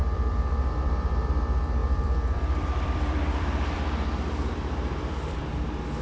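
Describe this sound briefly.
2022 Heil PHJ4 3.5-ton package heat pump running in cool mode: a steady low hum from the compressor and condenser fan.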